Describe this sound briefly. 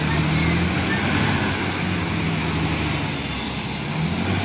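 Heavy armored vehicle's engine revving up and down as it strains to drive out of deep mud. Men's voices are heard in the background.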